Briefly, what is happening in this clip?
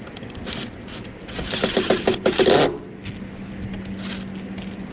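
A cordless drill driving in the screws of a swamp cooler motor's support clamps, running in two short bursts.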